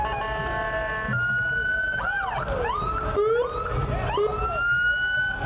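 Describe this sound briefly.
Several emergency-vehicle sirens from fire and rescue vehicles sound together, out of step with one another, switching between long rising-and-falling wails and quick yelps. A few short blasts of an air horn cut in.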